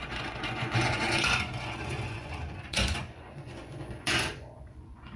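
Plastic marble run: a marble rolling and rattling through the plastic track, with three sharper clacks about a second and a half apart.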